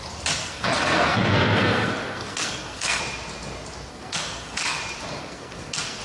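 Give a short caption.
Footsteps on a hard floor in a reverberant hall.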